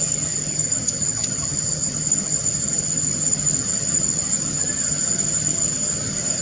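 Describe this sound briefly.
A steady, high-pitched insect drone over a low, steady rumble.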